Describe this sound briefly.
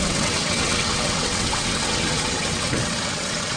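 A pan of water at a rolling boil, bubbling with a steady hiss.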